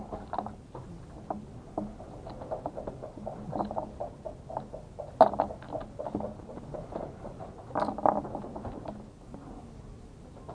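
Backgammon checkers clicking and clattering against the board and each other as they are set out in their starting positions for a new game. A sharper clack comes about five and a half seconds in and a cluster of clacks shortly after eight seconds.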